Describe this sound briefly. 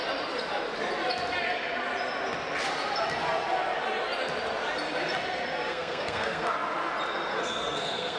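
Echoing indoor basketball game sound: a steady hubbub of voices in a large gym, with a basketball bouncing on the hardwood court and scattered short, sharp knocks.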